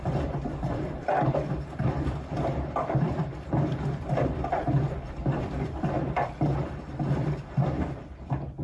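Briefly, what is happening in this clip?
Siemens front-loading washing machine in its wash phase: the drum tumbles a pillow through soapy water, with irregular sloshing and splashing over a steady low hum.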